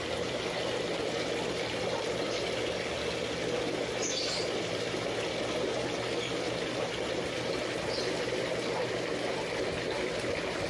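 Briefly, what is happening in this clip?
Water trickling and pouring steadily into a garden fish pond. A few brief, faint high chirps sound now and then over it.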